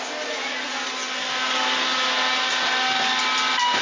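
Elevator running with a steady hum made of several held tones, and one short, bright ding near the end.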